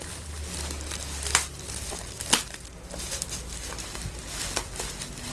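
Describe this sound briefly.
Plastic bubble wrap crinkling and rustling as it is handled and pulled off a box.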